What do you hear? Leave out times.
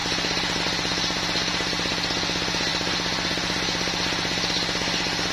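Stationary single-cylinder diesel engine driving a large circular saw blade, running steadily with a low hum.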